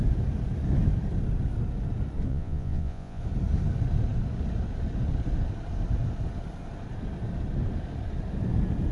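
Riding a motorcycle at a steady cruise: wind rushing over the microphone, with the motorcycle's engine running underneath.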